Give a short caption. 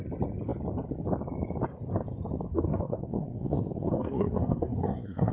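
Wind buffeting the microphone.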